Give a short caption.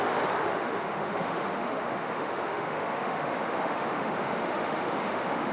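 Sea surf.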